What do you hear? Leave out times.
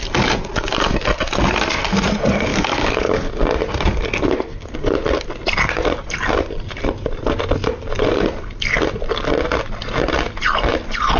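Person biting and chewing a frozen slab of packed crushed ice.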